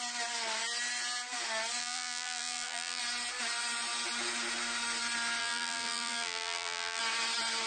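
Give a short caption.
Oscillating multi-tool cutting through painted cedar lap siding with a half-round blade, a loud, steady, high buzz.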